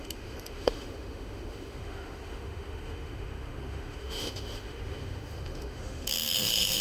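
Wind buffeting the microphone over the rushing river, with a sharp click about a second in. About six seconds in, a fly reel's click-pawl ratchet starts a loud, rapid buzz as line is reeled in.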